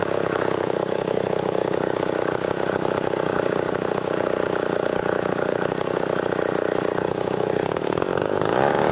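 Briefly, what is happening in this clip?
Chinese-made STIHL chainsaw's two-stroke engine dropping to idle and idling.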